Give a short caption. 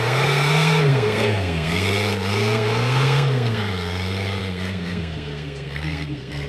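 Small tractor engines revving hard while labouring through deep mud, the engine note swinging up and down again and again.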